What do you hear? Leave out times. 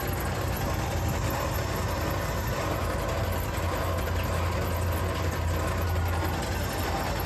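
Engine of a Wood-Mizer Super Hydraulic portable bandsaw mill running steadily.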